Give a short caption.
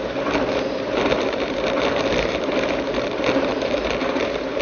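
ElliptiGO elliptical bike in motion: its drivetrain and tyres rolling on a paved path make a steady hum with light rattling.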